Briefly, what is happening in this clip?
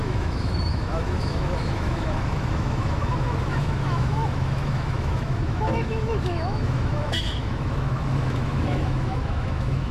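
Busy street traffic: vehicle engines running with a steady low rumble as vehicles pass, a short horn toot, and people talking indistinctly nearby.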